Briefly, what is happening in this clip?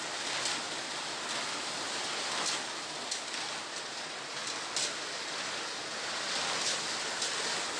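Steady, loud noise of corrugated pizza-box printing and die-cutting machines running.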